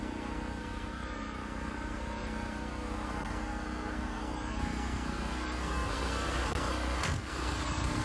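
A vehicle engine idling with a steady low hum. A brief sweeping noise comes about seven seconds in.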